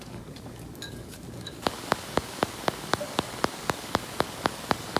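Steady, evenly spaced ticking, about four ticks a second, starting about two seconds in. Before it there are only a couple of faint clicks.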